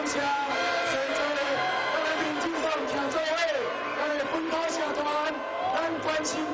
Former president is a speech, Sony ECM-MS907, Sony Hi-MD MZ-RH1
26 June 2010, 17:35